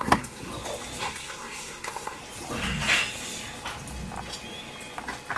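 Russian Toy puppy gnawing a long tube-shaped chew: scattered small clicks and crunches of teeth on it, with a louder rustle about two and a half seconds in.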